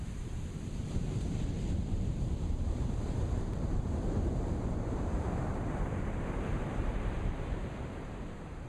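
Sea surf washing on a shore, a steady rush of water that swells to a peak around the middle and eases off near the end.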